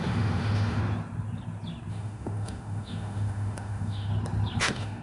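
Bees buzzing at a flowering catnip plant, a low steady hum, with small birds chirping in the background. A sharp click about four and a half seconds in is the loudest sound.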